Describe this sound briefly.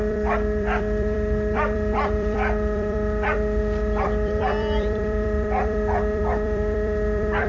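A small dog barking in short, repeated yaps, over the steady hum of the ferry's engines running during docking.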